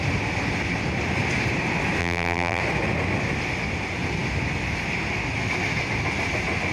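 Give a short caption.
WAG-7 electric locomotive's horn: one long steady blast.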